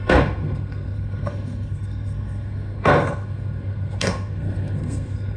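Three sharp knocks of hard objects against a surface, the first two loud and the third fainter, the sound of items being handled and set down while unboxing, over a steady low hum.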